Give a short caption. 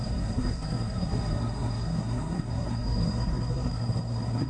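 Tour helicopter's engine and rotor running steadily in flight, heard from inside the cabin: a loud, constant low drone with a steady high whine over it.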